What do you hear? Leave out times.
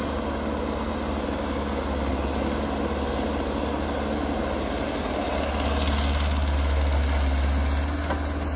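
CAT crawler excavator's diesel engine running, working harder for two long stretches as it digs and swings loads of dirt into a dump truck, with a few sharp knocks.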